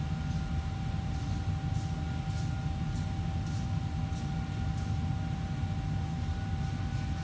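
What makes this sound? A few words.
kitchen machinery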